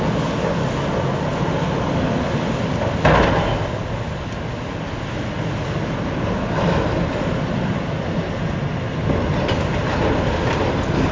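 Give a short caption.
Steady, loud mechanical noise of the Silver Spade, a giant electric stripping shovel, running.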